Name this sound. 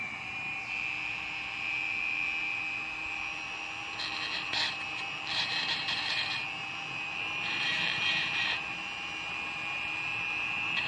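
rotary tool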